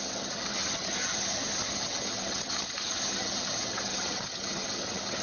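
Raw marinated chicken kebabs sizzling steadily on a hot, lightly oiled nonstick grill pan as the skewers are laid down, with a few faint clicks.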